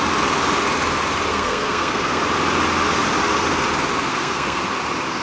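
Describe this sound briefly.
Several go-karts' small engines running together around an indoor track hall, a steady overlapping drone that swells and eases a little as karts pass.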